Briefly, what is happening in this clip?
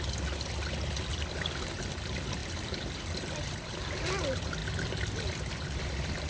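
Shallow woodland stream trickling steadily over stones and leaves, with a steady low rumble underneath.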